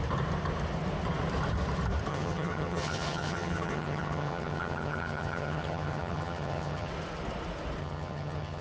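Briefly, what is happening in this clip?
Trams rolling over street tram tracks.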